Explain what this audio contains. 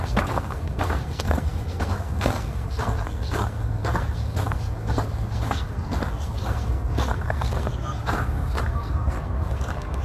Sound effects > Human sounds and actions
footsteps cronching
Cronch Cronch Cronch! This human sure do be tramping through some dayum cronchy ground! A recording of footsteps over something crunchy, possibly gravel? I can't remember sadly. There are also lots of birds in the background.